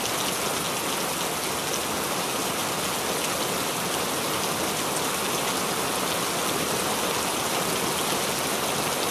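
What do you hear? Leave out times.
A pot of water boiling steadily with cauliflower florets in it, a continuous even bubbling.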